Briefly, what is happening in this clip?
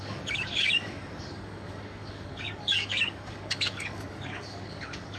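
Male English exhibition budgerigars chirping.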